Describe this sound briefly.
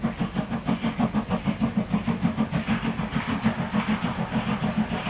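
DB class 23 steam locomotive 23 105, a two-cylinder engine, working a passenger train with a quick, even beat of exhaust.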